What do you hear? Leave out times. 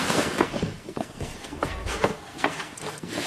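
Rustling and crinkling of a large paper shopping bag being handled and opened, with scattered small knocks and clicks.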